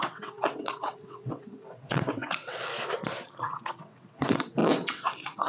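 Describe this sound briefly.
Close-miked chewing and crunching of a mouthful of silkworms with egg and king chilli, in irregular bursts of crackling with a few sharper crunches.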